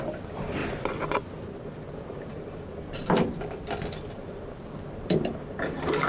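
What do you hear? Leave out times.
Cloth towel rustling and rubbing as a wet hedgehog is patted dry, with scattered soft clicks and crackles.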